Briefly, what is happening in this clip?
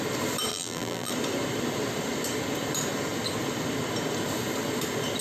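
Lentils, rice and tomato purée cooking in an open aluminium pressure cooker: a steady low bubbling hiss from the pot on the heat, with a few scattered light clinks.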